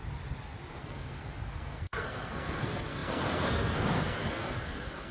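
Ocean surf: waves breaking and washing on the shore, swelling louder about halfway through and then easing off, with wind buffeting the microphone. A sudden momentary dropout cuts the sound about one and a half seconds in.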